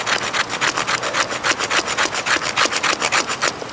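Schrade SCHF27 knife scraping a stick of wood in quick, short strokes, several a second, shaving off fine tinder; the strokes stop shortly before the end.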